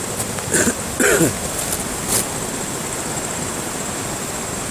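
A man coughs twice in quick succession about a second in, over the steady rush of a fast-flowing river.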